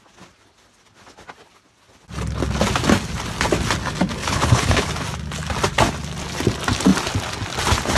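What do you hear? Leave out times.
Plastic-wrapped packs of braiding hair crinkling as they are shuffled and pulled out of a cardboard box, with scattered small knocks against the cardboard.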